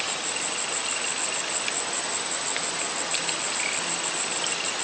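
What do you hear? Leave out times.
Insects trilling: a steady high-pitched drone, with a lower trill that comes and goes.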